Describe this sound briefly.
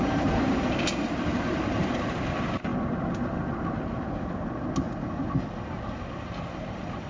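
Diesel locomotive hauling passenger coaches passes close by: a steady engine drone and wheels running on the rails with scattered sharp clicks.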